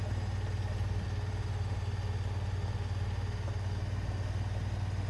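Vehicle engine idling, a steady low rumble.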